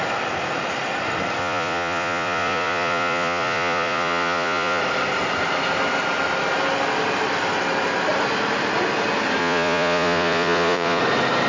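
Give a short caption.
Diesel engine of a heavy tractor unit running steadily as it slowly tows a heavy load on a multi-axle trailer past, a continuous drone whose pitch drifts slightly.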